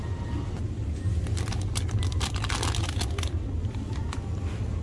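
Irregular crinkling and rustling, like plastic being handled, over a steady low hum.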